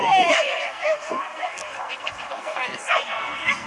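A dog giving a few short, high yips, mostly in the first second and once more around three seconds in, over people's voices in the background.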